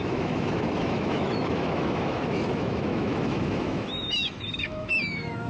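Sea waves making a steady wash of surf, with a few gulls calling in short falling cries about four to five seconds in.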